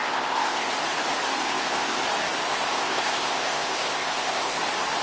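Mountain stream rushing over boulders: a steady, loud roar of water.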